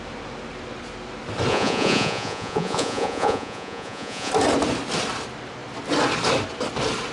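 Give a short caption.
Wooden board and plywood panel being slid and scraped against each other on a workbench: several short rubbing scrapes with a few light knocks, separated by pauses.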